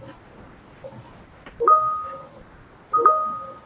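Two faint telephone keypad tones, each a short two-pitch beep opening with a click, about a second and a half apart.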